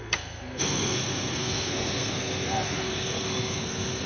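Fire hose nozzle discharging a stream of water: a loud, steady rushing hiss that starts suddenly about a second in, with a faint steady hum beneath it.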